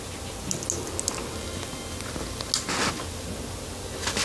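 Light metallic clicks from a Rolex Daytona's steel bracelet and clasp being handled and flexed: a couple of clicks about half a second in, a sharper one about two and a half seconds in, and a few more near the end.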